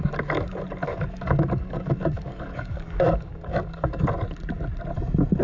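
Muffled underwater knocks and crackles heard through a camera housing as a pole spear is worked and wrenched in a coral crevice to pull out a speared crab. The knocks come irregularly, with the loudest about three seconds in and another near the end.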